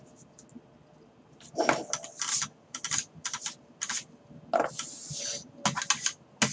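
Typing on a computer keyboard in short quick bursts of clicks, starting about a second in.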